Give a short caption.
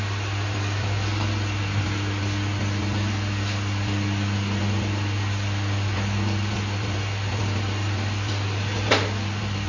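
Steady electric-motor hum of a lathe holding a truck brake drum.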